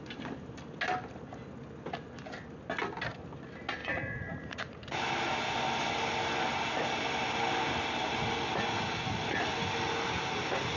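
Scattered sharp clicks and knocks of metal and stone as a rock is rigged and worked, with a brief ringing a little past three and a half seconds in. About five seconds in, a steady hiss comes in suddenly, with a few knocks over it.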